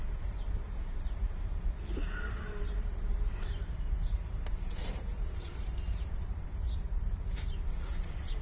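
Wild honeybees buzzing at their exposed comb, a steady low hum, with a few faint clicks.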